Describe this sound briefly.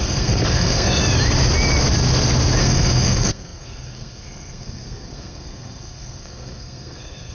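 Crickets and other field insects chirping steadily.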